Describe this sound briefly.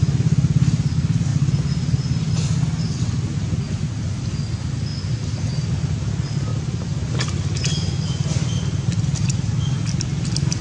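A steady low drone of a running motor, with a few faint short high squeaks and clicks over it.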